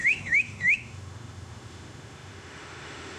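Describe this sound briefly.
Cucak ijo (green leafbird) singing two loud runs of rapid, falling whistled notes.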